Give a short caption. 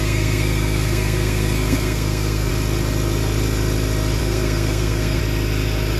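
A boat's engine running steadily at low trolling speed, an even drone that holds one pitch throughout, with a hiss of water and wind over it.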